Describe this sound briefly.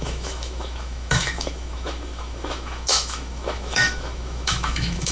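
A person eating fried chicken and sides close to the microphone: chewing with sharp, wet clicks and smacks.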